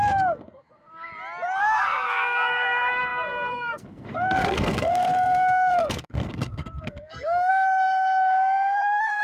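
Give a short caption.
Riders screaming and whooping on a swinging pendulum thrill ride.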